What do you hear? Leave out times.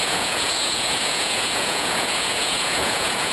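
Steady rushing wind noise over the camera of an FPV RC plane in flight, with no distinct tones or sudden sounds.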